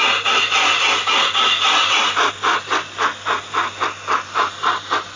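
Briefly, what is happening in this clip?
Hornby M7 model steam tank locomotive's Zimo sound decoder, playing a YouChoos sound file through a sugar-cube speaker.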